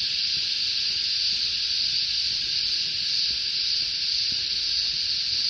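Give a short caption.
A chorus of cicadas: one unbroken, steady high-pitched drone.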